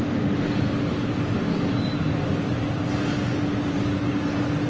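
Steady machine hum: one constant tone over a low rumble, with no changes.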